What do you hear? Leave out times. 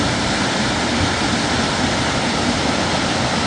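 Steady rushing of flowing water from a stream, an even, unbroken hiss that doesn't change.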